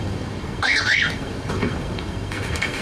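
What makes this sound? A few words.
cockatiel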